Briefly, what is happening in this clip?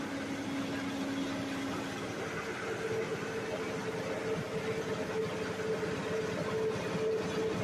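Corn cracking machine running steadily, breaking dried corn kernels that pour out down its perforated sieve chute.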